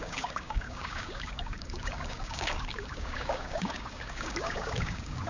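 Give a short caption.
Kayak paddling: the paddle blades dip and splash and water drips and trickles, with many short splashes.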